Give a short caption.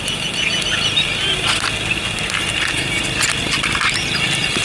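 Outdoor ambience with birds chirping, and scattered sharp clicks and snaps from dry sticks and twigs being handled and laid in a fire pit.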